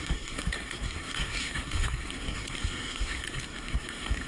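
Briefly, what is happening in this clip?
Mountain bike riding downhill on a dirt forest singletrack: tyres rolling over the trail with a steady hiss, the bike rattling with many short sharp clicks over bumps, and wind buffeting the microphone in low, irregular rumbles.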